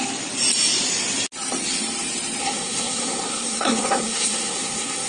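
Whole cumin seeds sizzling in hot ghee in a kadhai, stirred now and then with a wooden spatula: the seeds are roasting as the first tempering step. The sound cuts out for an instant about one and a half seconds in, and there is a short sharper sound near four seconds.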